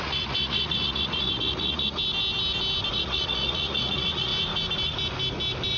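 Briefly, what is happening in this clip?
Motor vehicle engine running steadily, with wind rushing on the microphone.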